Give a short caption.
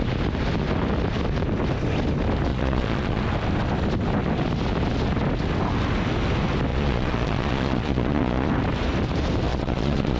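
Steady, loud wind rush on the action camera of a motorcycle riding at speed.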